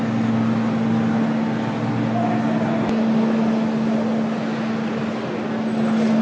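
Car assembly line machinery running in a large factory hall: a steady mechanical drone with a constant low hum, one short click about two and a half seconds in, and a faint thin high whine coming in near the end.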